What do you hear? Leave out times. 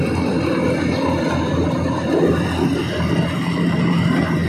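Yanmar combine harvester running steadily while harvesting standing corn: a continuous engine-and-machinery hum with no breaks.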